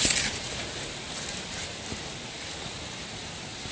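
A metal spoon scraping and digging into loose potting soil, one short gritty scrape right at the start, then only faint small rustles and ticks.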